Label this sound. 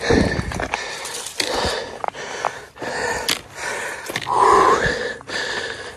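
breathing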